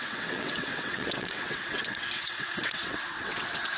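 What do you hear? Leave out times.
A tree climber handling a climbing rope and gear among snowy fir limbs: rustling and scraping, with scattered sharp clicks and jangles of hardware.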